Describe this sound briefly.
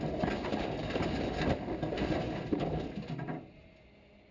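Old Chevrolet Blazer's engine at full throttle, heard from inside the cab, its note rising as the truck accelerates.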